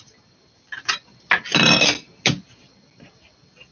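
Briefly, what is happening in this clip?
Plastic magnetic one-touch card holders and cards being handled: scattered clicks and rubs.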